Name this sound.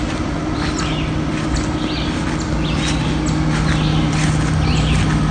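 footsteps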